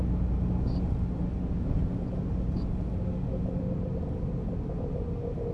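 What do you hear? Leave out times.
MAN NÜ 280 (Lion's City) city bus under way: its diesel engine running with a deep rumble, the engine note gliding up and down several times as the bus pulls away, shifts through its ZF automatic gearbox and slows.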